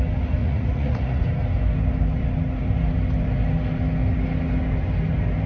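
Farm tractor's diesel engine running steadily, heard from inside its cab: an even low rumble with a constant hum.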